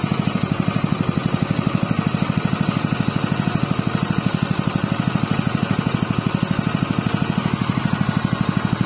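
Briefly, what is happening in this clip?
Honda GP200 engine, a 196 cc single-cylinder four-stroke OHV petrol engine, running steadily.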